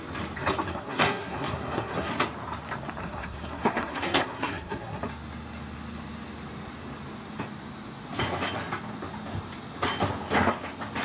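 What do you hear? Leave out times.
Volvo EC210B excavator's six-cylinder diesel engine running steadily while its steel bucket digs and loads broken stone, with repeated irregular clattering and knocking of rocks against the bucket and each other.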